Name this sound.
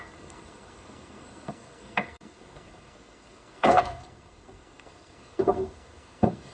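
hammer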